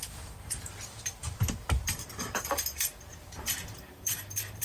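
Small metal table swivel vise being handled: scattered light metallic clicks and clinks as its loose parts and handle knock together, with a couple of duller knocks a little under two seconds in.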